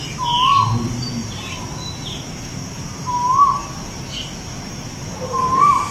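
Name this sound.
bird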